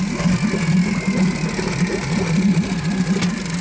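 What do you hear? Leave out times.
Yamaha 5 hp two-stroke single-cylinder outboard motor running in a test barrel of water, its propeller churning the water. The throttle is opened up and eased back a few times, so the engine note rises and falls.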